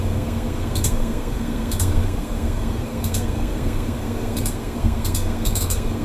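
Computer mouse clicking, about seven short, sharp clicks at uneven intervals, as points of a lasso selection are placed one by one. A faint steady hum runs underneath.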